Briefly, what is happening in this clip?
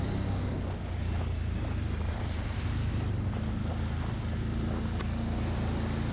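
ATV engine running steadily while riding along a dirt and gravel trail.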